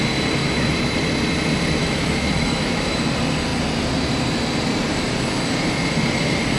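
Belt-driven horizontal balancing machine spinning a rotor at its measuring speed of about 2000 rpm: a steady whir with a thin high whine. The whine stops near the end, as the measurement is complete and the drive is due to be stopped.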